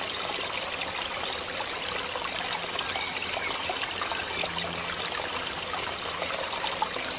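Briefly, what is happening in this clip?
Water trickling steadily, at an even level throughout with no pauses.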